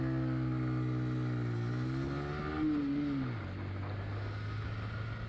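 Cruiser motorcycle engine running while ridden, a steady note that rises a little and then drops to a lower, steady pitch about three and a half seconds in.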